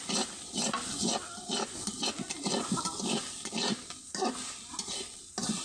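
A flat metal spatula scraping and stirring ivy gourd leaves, onion and garlic in a metal karahi, about two scrapes a second, over a light sizzle of frying in oil.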